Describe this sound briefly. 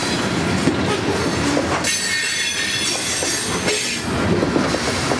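Coal cars of a freight train rolling past, their steel wheels rumbling and clacking on the rails.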